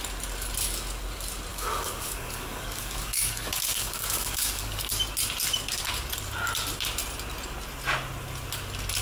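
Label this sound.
carabiner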